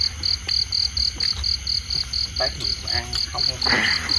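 Night insects chirping: a high, even pulse repeating about four times a second, over a steady high-pitched hum.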